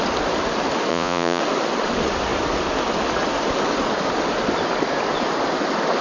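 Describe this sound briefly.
Shallow stream running over a stony riffle: a steady, even rush of water.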